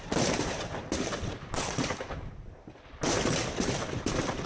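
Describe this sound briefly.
New Year's Eve fireworks going off.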